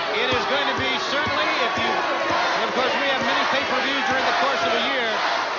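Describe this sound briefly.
Men's voices talking continuously over arena crowd noise, with a few thuds of bodies hitting a wrestling ring mat.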